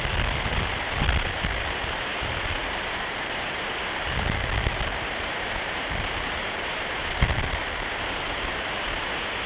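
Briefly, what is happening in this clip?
Wind blowing across the camera microphone: a steady hiss with low buffeting swells at several moments.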